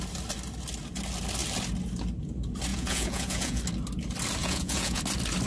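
Paper burger wrapper being unfolded and handled, crinkling and rustling in many small crackles over a low steady hum.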